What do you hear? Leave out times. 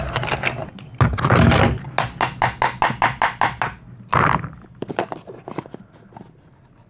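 Metal clicks and knocks from the SDS chuck of a Makita HR2400 hammer drill being handled and worked by hand, with a drill bit jammed in it. A dense run of clicks comes first.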